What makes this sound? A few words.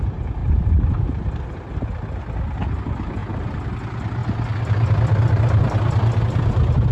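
diesel engine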